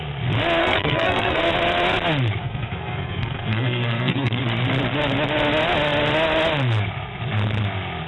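Motocross bike engine revving hard through a lap. The revs climb as it accelerates and fall sharply each time the throttle is shut off, clearly about two seconds in and again shortly before the end.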